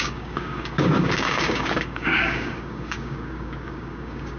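Small glass candle lantern being handled and set down on a tabletop: a sharp knock about a second in, with light clicks and rustling around it, then quiet handling.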